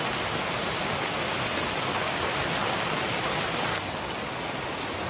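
Steady heavy rain, an even hiss, dropping slightly in level about three and a half seconds in.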